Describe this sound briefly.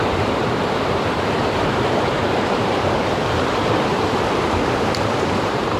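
A mountain river rushing over rocks.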